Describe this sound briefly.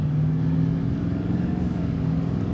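Truck engine heard from inside the cab while driving, its note slowly rising and falling.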